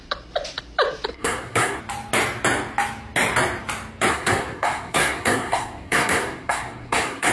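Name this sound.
ping pong ball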